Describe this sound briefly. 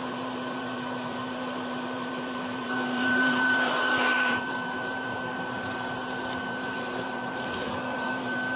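Bee vacuum (Colorado Bee Vac) running steadily with a hum, sucking honey bees off the comb through its hose.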